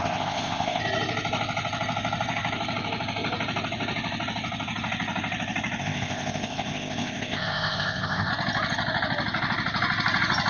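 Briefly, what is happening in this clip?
An engine idling steadily, a continuous even running sound with no revving.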